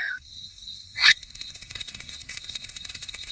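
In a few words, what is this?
crickets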